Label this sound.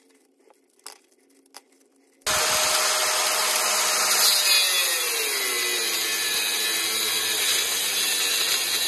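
angle grinder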